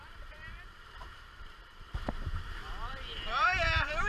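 Whitewater rapids rushing and splashing around an inflatable raft, with wind buffeting the microphone. About two seconds in the rush grows louder with a knock as the raft hits a wave, and near the end people on the raft yell and whoop.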